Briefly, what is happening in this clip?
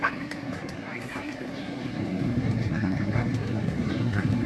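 Domestic ducks calling in short quacks and splashing as they bathe in a tub of water.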